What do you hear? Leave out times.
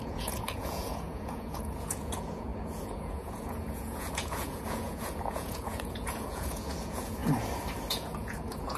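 A person eating chicken: faint chewing and small mouth and handling clicks, over a steady low hum.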